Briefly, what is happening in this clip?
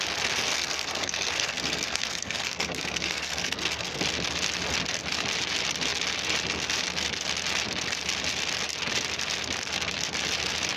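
Very heavy rain pelting the roof and windscreen of a moving car, heard from inside the cabin: a dense, steady hiss of drops, with a low, steady hum beneath from the car on the wet road.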